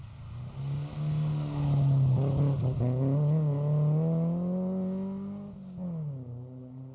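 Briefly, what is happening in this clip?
Two rally cars passing at speed, one after the other. Each engine revs hard, with quick rises and drops in pitch as the driver changes gear and lifts off the throttle.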